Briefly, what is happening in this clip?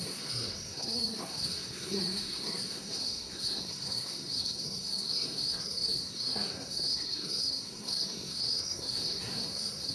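Crickets chirping in a steady, even pulse, with a few faint knocks now and then.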